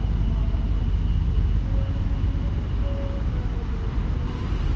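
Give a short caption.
Water rushing through a concrete outlet channel where the lake drains into a river.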